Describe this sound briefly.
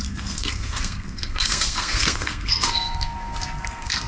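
Close-up eating sounds of a mukbang: chewing, biting and crunching of rice and king fish masala curry, with many irregular sharp mouth clicks and smacks over a steady low hum.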